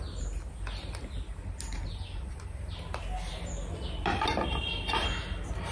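Steel dishes being handled during a meal: a few light clicks, then a short clatter with a brief metallic ring a little over four seconds in, as a small steel plate is set down. Faint repeated bird chirps sound in the background.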